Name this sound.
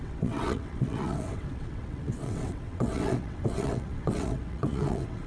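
knife strop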